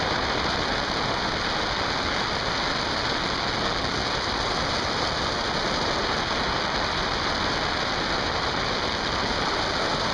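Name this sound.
wind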